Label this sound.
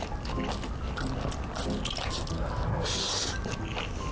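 noodle slurping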